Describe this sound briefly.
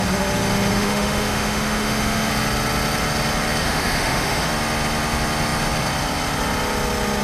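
Mercedes W12 Formula One car's 1.6-litre turbocharged V6 idling, heard through the onboard camera.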